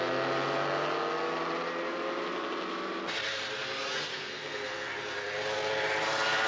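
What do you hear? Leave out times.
Car engine accelerating hard.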